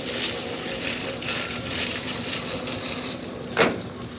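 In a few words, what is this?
hose spray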